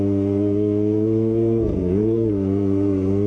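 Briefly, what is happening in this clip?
Kawasaki ZX-25R's 250 cc inline-four engine under way at low speed, the revs climbing and dropping back several times as the rider works the throttle and gears.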